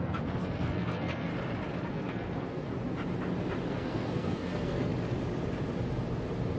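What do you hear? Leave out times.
The steady rush of a drive-thru car wash's water spray and brushes on the car, heard from inside the cabin, with an Australian cattle dog (blue heeler) barking at it now and then.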